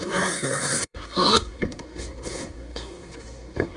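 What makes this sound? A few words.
handling noise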